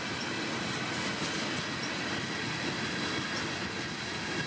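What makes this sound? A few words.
freight train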